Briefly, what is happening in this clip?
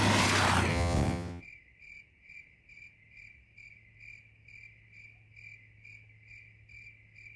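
A vehicle on a dirt road.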